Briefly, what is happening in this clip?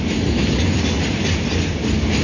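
Freight train wagons rolling past: a steady rumble with the wheels clicking over rail joints throughout.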